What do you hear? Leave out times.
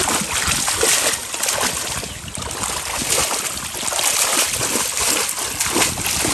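Water sloshing and splashing, with many irregular small knocks and rustles.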